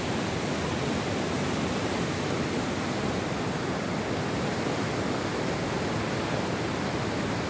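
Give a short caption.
Waterfall rushing down sloping rock slabs: a loud, steady sound of cascading water.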